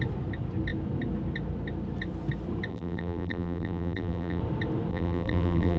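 A van's dashboard signal ticking steadily, about three short high tones a second, over the van's engine and road noise.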